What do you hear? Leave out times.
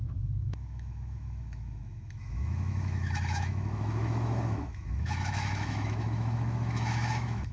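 Ford Bronco's engine pulling the truck off-road, its pitch rising and falling as the throttle is opened and eased, with several brief lifts off the throttle. Louder stretches of rushing noise come and go over the engine.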